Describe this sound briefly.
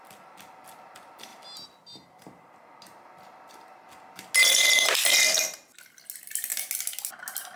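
Silicone spatula stirring and scraping sticky caramel popcorn in a frying pan, many small clicks over a steady hum from the tabletop cooktop.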